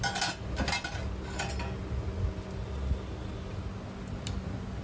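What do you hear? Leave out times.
Metal utensils clinking against metal cookware at a street-food stall.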